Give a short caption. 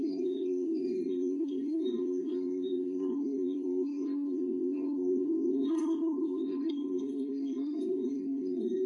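Crystal singing bowls sounding long, steady, pure tones.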